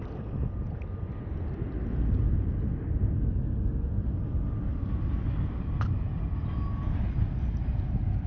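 Wind buffeting the microphone, steady and heavy in the low end, over choppy lake water washing against a kayak. One sharp click about six seconds in.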